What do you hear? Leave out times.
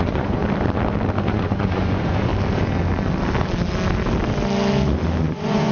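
DJI Phantom 2 quadcopter's four electric motors and propellers whining, heard from on board. The pitch rises and falls as the drone manoeuvres, with a few abrupt breaks.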